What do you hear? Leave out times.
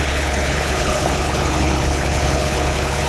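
Heavy diesel engines of a concrete boom pump truck and a ready-mix truck running steadily under load while concrete is pumped through the boom.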